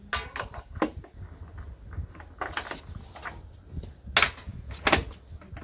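Irregular knocks and clicks from work on the keel bolts as the keel is drawn up against the hull, over a low, steady rumble.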